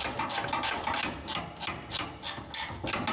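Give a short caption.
Hand ratchet clicking in quick, uneven strokes as a bolt is worked loose.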